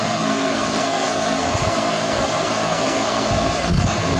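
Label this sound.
machine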